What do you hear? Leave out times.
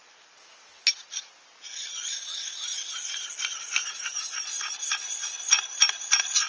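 Flat hand-held sharpening stone scraped in quick strokes along the edge of an axe bit, a rasping scrape with a high ringing tone.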